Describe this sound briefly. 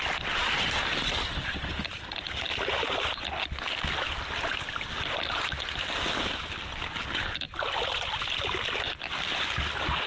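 Water rushing and sloshing through a hand-dug irrigation channel as it is cleared, with scattered knocks.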